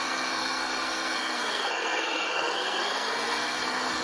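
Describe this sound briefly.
Motors of a radio-controlled scale construction machine running steadily. The pitch dips and rises again a few times as it slows and speeds up, with a few low bumps underneath.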